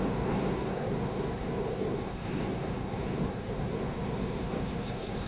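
Wind rumbling on the microphone, with the faint, steady high buzz of a distant radio-controlled model airplane's engine.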